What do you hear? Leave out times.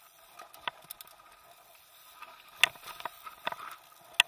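Downhill mountain bike descending a rough dirt trail at speed.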